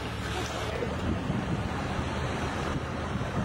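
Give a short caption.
Wind buffeting the microphone, a dense low rumbling noise.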